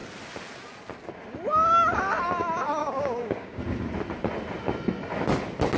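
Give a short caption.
Fireworks going off in a string of loud bangs, about ten over the span, with crackling between them.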